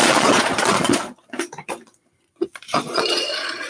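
Small objects and plastic-packaged items being swept by hand across and off a wooden tabletop: a dense rustling clatter for about a second, a few separate knocks, then another stretch of rustling and clinking near the end.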